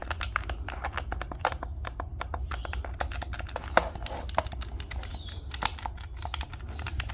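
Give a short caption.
Buttons of a Nintendo Switch Pro Controller pressed over and over in quick succession: a dense, irregular run of small plastic clicks.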